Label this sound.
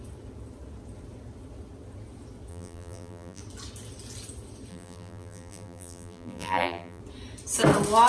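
water tap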